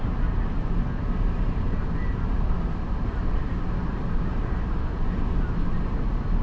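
Steady road noise inside a moving car's cabin: tyres on the pavement and wind past the windows, mostly a low rumble.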